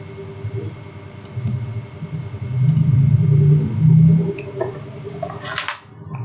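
Computer mouse clicks: a few light clicks, then a sharp double click about five and a half seconds in. A low, muffled rumble rises and fades between them.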